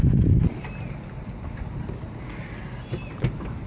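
A short low rumble on the microphone at the start, then a few faint clicks and light clinks as the flame arrester is lifted off the carburetor. The engine is not running.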